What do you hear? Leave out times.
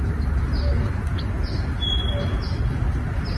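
Small bird chirping outdoors.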